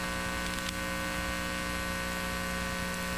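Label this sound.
mains hum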